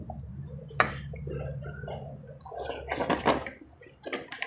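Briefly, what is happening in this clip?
Close-miked eating sounds: chewing, slurping spaghetti and smacking lips, with small clicks of a fork.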